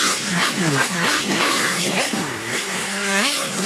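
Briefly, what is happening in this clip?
Traxxas T-Maxx 3.3 nitro RC monster truck's small two-stroke glow engine revving up and down over and over as the truck is driven hard, its high-pitched whine rising and falling constantly.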